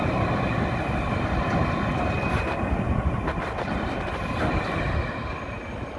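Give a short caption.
Steel wheels running on rails: a heavy, steady rumble with a high, sustained squeal, as a rail vehicle moves.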